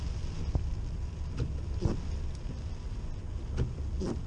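Inside a moving car's cabin: steady engine and wet-road rumble, with the windshield wipers swishing across the rain-wet glass in repeated strokes every second or two.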